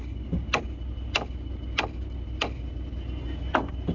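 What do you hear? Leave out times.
Lever chain hoist being ratcheted.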